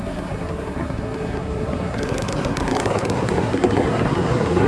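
Space Shuttle Endeavour's rocket engines at launch: a dense, steady rumble that grows louder about two to three seconds in, with crackling joining in.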